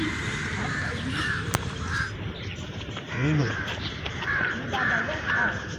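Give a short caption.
Crows cawing repeatedly in short runs of harsh calls.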